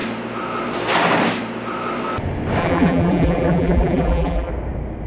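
Dual-head drum sander running as the sandpaper on its back drum rips mid-pass: two loud popping bursts near the start and about a second later, then a heavier, muffled rumble. The popping is the torn abrasive strip slapping around the spinning drum.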